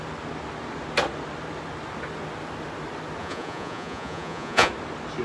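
Two sharp clicks about three and a half seconds apart, the second louder, from the Hercules 12-inch sliding compound miter saw's turntable being swung and snapping into its preset miter detent stops.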